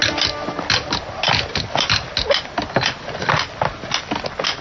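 Stonemasons' hammers and chisels striking stone: a clatter of sharp, irregular knocks, several a second, from more than one worker.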